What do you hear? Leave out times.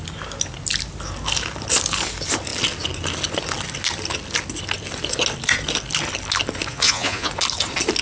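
Crunchy biting and chewing of battered, deep-fried chicken, onion and peppers by two people: a dense, irregular run of crisp crunches.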